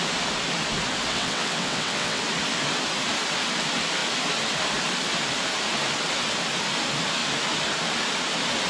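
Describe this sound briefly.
Minoo Falls, a tall waterfall plunging into its pool: falling water rushing steadily and evenly throughout.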